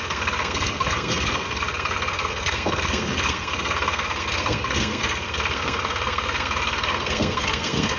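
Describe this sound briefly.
Eicher 557 tractor's diesel engine running steadily at idle, with a few sharp knocks standing out over it.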